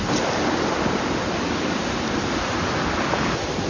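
Sea waves washing against the shore rocks: a steady rushing noise, with a faint click just after the start.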